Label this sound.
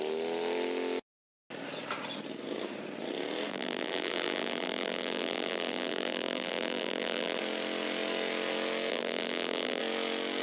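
tractor engine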